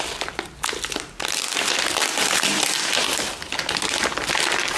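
Plastic packaging bags crinkling and crackling as they are handled and unwrapped, in dense irregular crackles with a short lull a little under one and a half seconds in.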